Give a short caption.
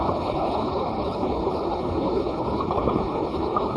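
Campfire burning with a steady rushing hiss and a few faint scattered crackles.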